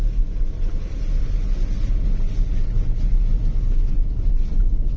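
A car driving along a rough dirt farm road, heard from inside the cabin: a steady, loud, low noise of the engine, tyres and wind on the phone's microphone.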